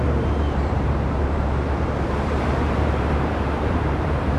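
Steady beach ambience: the even rush of ocean surf mixed with a heavy low rumble of wind on the microphone.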